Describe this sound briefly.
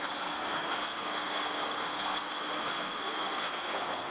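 Glass infusion bottles jostling and clinking against one another as they ride a stainless-steel slat conveyor, a steady dense rattle with the conveyor running under it and a faint high steady tone.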